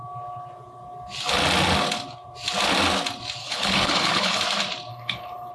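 Pfaff sewing machine stitching a zigzag hem in three short runs. The first starts about a second in, with brief pauses between them.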